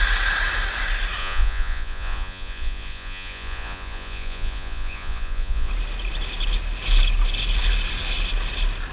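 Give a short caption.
Skis hissing and scraping over packed snow during a downhill run, with wind rumbling on the camera microphone.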